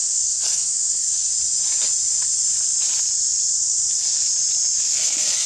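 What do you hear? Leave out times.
Insect chorus: a loud, steady, high-pitched drone, with a few faint clicks and rustles.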